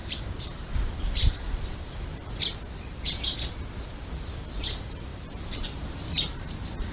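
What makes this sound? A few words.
songbird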